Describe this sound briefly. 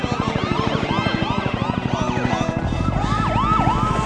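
Several police car sirens going at once, overlapping quick rising-and-falling yelps.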